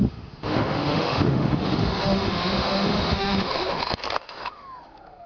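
Quadcopter's electric motors and propellers, loud and wind-buffeted through its onboard camera's microphone. About four seconds in come two sharp knocks, and then the motors wind down with a whine that falls steadily in pitch, as after a crash.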